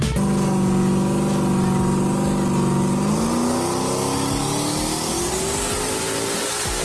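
Turbocharged LS V8 engine of a Honda S2000 running on a chassis dyno: it holds a steady engine speed for about three seconds, then its revs climb smoothly and steadily in a dyno pull.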